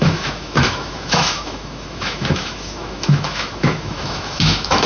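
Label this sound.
table leg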